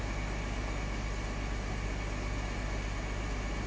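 Heavy engine of the machinery working the levee breach, running steadily with a constant low drone.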